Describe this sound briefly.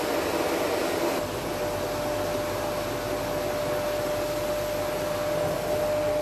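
Canister vacuum cleaner running steadily with a constant motor whine while vacuuming an upholstered sofa.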